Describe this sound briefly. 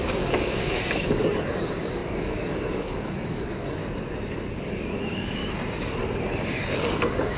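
Radio-controlled late model race cars running laps on a dirt oval track. A high whine rises and falls as the cars pass, over a steady noise.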